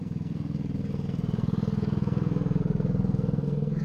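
A vehicle engine idling loud and steady, its level swelling slightly about two to three seconds in.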